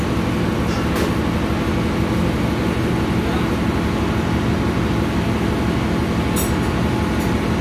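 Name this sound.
engine-room machinery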